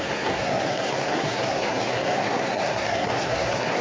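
Audience applauding: dense, steady clapping that builds over the first half second and then holds.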